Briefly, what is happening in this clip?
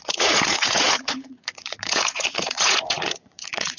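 Foil wrapper of a Topps Chrome football card pack being torn open and crinkled in the hands.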